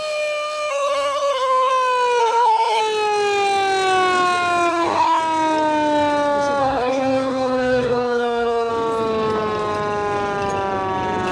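A siren's wail that holds one pitch for about a second and a half, then slowly winds down in pitch for about ten seconds.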